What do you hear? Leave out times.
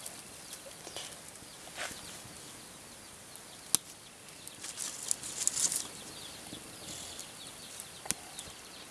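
Outdoor ambience: a steady, high, quickly pulsing chirring.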